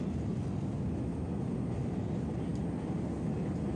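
Steady, loud rumble heard from inside a moving 1968 Pullman-Standard MBTA Red Line subway car as it runs along the rails.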